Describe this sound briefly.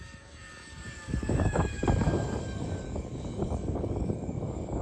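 RC foam flying wing's motor and propeller whining overhead.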